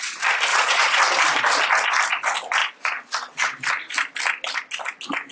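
Audience applauding: a dense burst of clapping that thins out over the last few seconds into scattered separate claps.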